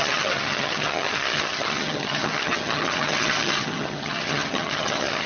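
Bulger's Hole Geyser erupting: hot water bursting up from its pool and splashing back down in a continuous, irregular spatter.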